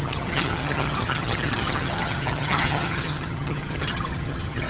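Water lapping and dripping around a plastic kayak drifting in shallow river water, with scattered small splashes and ticks over a low steady rumble.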